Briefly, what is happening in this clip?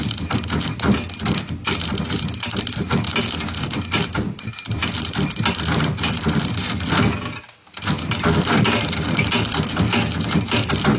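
Electric arc crackling and sizzling between two thin copper wires shorted across the rectified DC output of a washing machine's brushless motor turned as a generator; a fairly steady, continuous arc, as DC gives.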